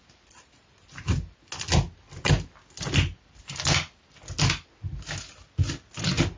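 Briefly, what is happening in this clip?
Hands squishing, stretching and folding black slime made with glue and shaving foam, giving wet crackling and popping clicks.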